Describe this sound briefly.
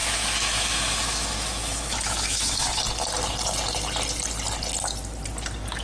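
Water poured from a glass jug into a pot of sautéed chicken and vegetables, splashing steadily, with a wooden spoon knocking in the pot as the contents are stirred.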